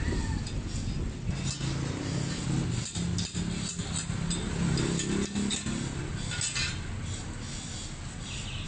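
Irregular metal clinks and taps of hand tools against bicycle parts as an old BMX bike's fork and headset are stripped, the sharpest about five and a half to six and a half seconds in, over a steady low background rumble.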